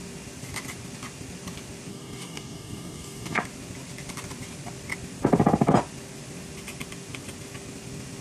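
Taps and clicks on a wooden cutting board as a red bell pepper is cored and its seeds knocked out by hand: one sharp tap about three and a half seconds in, then a quick rattle of about eight taps around five and a half seconds in, the loudest sound.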